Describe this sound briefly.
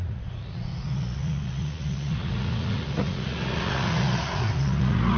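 Toyota LandCruiser 200 series V8 engine driving up a soft sand dune track.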